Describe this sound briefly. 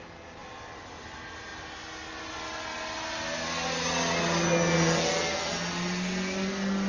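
Electric motor and propeller of a 65-inch U Can Do 3D RC airplane running on a 6S battery, whining as the plane flies overhead.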